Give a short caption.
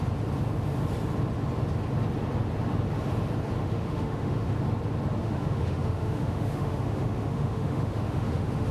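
Strong wind buffeting the microphone, a steady low rumble, over rough, choppy sea.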